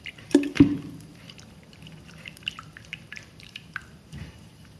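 A hand squelching and stirring wet flour and cornflour batter in a glass bowl as water is worked in, with small scattered wet clicks and drips. Two sharp knocks about a quarter second apart come a little under a second in.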